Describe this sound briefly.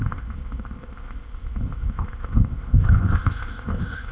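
Water lapping against a plastic kayak's hull under a steady low rumble of wind on the camera microphone, with a few sharp knocks of gear against the hull.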